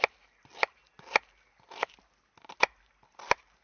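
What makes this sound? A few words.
knife chopping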